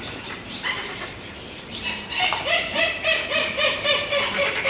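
Cape (African) penguin braying, a donkey-like call of rapid repeated pulses that starts about two seconds in and keeps going to the end, its pitch sinking slightly.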